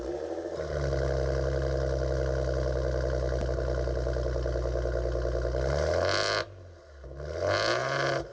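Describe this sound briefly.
2018 Maserati Ghibli SQ4's twin-turbo V6 starting up from cold and settling into a loud high idle, with vapour from the quad exhausts.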